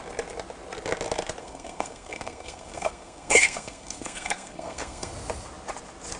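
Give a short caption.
A 2018 Panini Diamond Kings baseball card box being opened by hand: faint crinkling and tearing of its wrapping and cardboard, with small clicks throughout.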